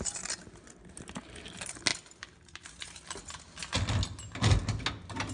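A bunch of keys jangling in hand, with many small metallic clicks and clinks. From about three and a half seconds in there are several dull thumps under the jingling.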